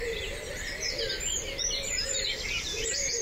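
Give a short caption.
Birds singing and calling.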